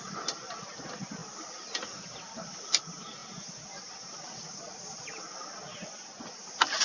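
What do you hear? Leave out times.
Bush ambience: a steady high-pitched insect drone, with a handful of short, sharp clicks scattered through it.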